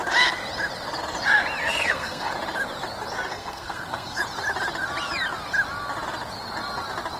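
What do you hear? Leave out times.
A flock of ducks and gulls calling on a pond: a steady chatter of many short whistled calls.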